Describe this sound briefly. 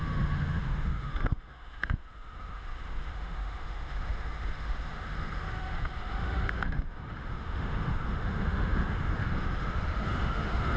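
Steady wind rumble on a bike-mounted action camera's microphone while riding, with a vehicle's engine pitch rising and falling several times.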